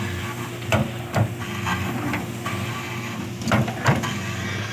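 Water hissing from a sprayer hose onto fresh pebble-washout concrete, rinsing off the cement to bare the stones, over a steady low machine hum, with a few scattered clicks.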